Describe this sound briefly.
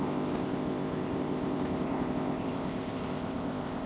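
Engine of a narrow wooden river boat running steadily under way.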